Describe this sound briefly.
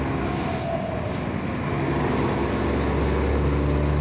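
Mercedes-Benz 1721 bus's turbo-diesel engine fitted with a whistle insert ('pente') in its KKK K27 turbocharger, heard from inside the moving bus.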